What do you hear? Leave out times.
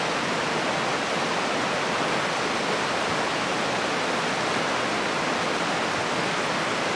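Taughannock Falls, a tall plunge waterfall, pouring into its pool below: a steady, unbroken rush of falling water.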